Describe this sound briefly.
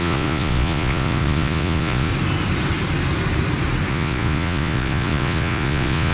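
Steady low rumble of background vehicle noise, with a few faint clicks of metal tools working on the engine's cylinder head.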